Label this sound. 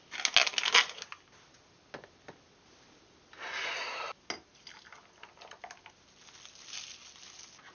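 eating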